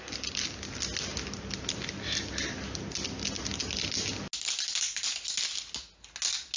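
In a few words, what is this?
frying pan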